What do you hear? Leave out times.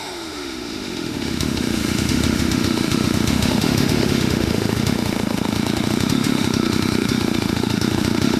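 Stihl MS 381 chainsaw's 72 cc two-stroke engine running steadily on a test run.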